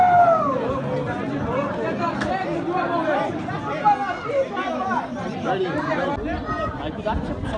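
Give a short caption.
Several men's voices shouting and calling out across a football pitch, overlapping, with a few louder shouts; no words are clear.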